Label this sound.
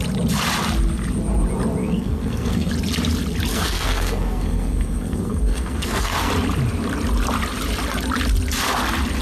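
water splashing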